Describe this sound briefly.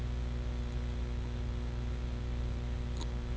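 Steady low electrical hum with a handful of faint, scattered clicks.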